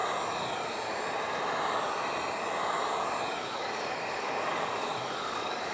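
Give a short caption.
Heat gun running steadily, its fan blowing hot air onto automotive window tint film to heat-shrink it to the glass. The rush swells and fades gently as the gun is swept back and forth.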